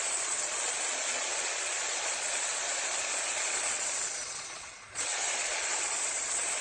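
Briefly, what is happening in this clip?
Makita JR3051TK corded reciprocating saw running with no load, its blade stroking in the air: a loud, steady motor and blade noise.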